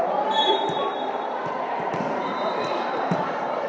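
A volleyball bounced several times on a hardwood gym floor, a short thud with each bounce, over the steady chatter of people in a large echoing gym.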